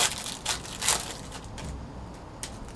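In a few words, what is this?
card pack wrapper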